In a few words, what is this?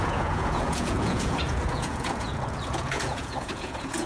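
bird wings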